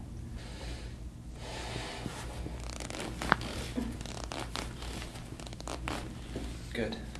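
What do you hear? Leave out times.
Chiropractic spinal manipulation by hand on the back, giving sharp joint cracks.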